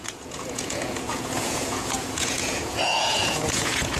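Hands handling a Blu-ray case and its paper inserts: light plastic clicks and paper rustling, with a brief high squeak about three seconds in.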